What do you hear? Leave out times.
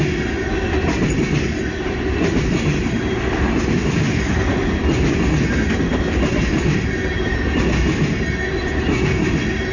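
Railroad tank cars of a freight oil train rolling past close by.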